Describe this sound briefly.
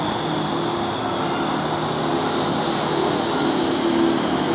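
A steady, high-pitched insect chorus fills the air.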